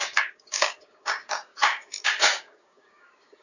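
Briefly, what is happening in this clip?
Blouse fabric rustling and swishing as it is handled and moved across the sewing table.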